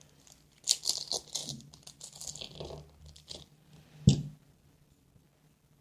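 Small clear plastic parts bag crinkling as it is opened and handled for its motor screws, then one sharp knock about three and a half seconds in as something is put down on the work mat.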